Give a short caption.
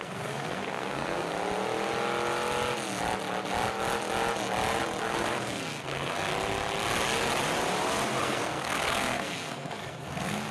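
Several full-size pickup trucks' engines revving hard, again and again, their pitch climbing and falling as the trucks ram and push one another, with scattered sharp crunching impacts of metal on metal.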